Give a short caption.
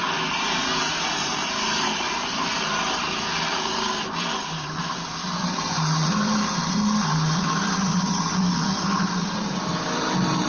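Homemade disc sander driven by an old electric fan motor.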